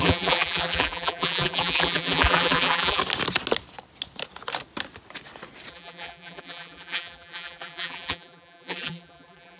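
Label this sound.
foil wrapper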